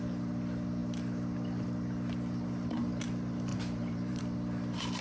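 Small aquarium gravel pebbles ticking faintly as they are placed and pressed around a plant stem in a small plastic cup, a few scattered ticks with one louder about three seconds in. A steady low electrical hum runs underneath.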